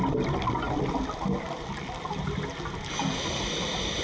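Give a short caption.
Scuba regulator breathing underwater: a short hiss on each inhalation.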